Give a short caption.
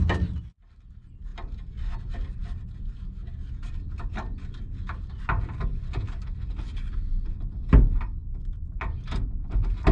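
Small cordless impact driver hammering in several bursts on rusted 9/16 muffler-brace bolts without breaking them loose.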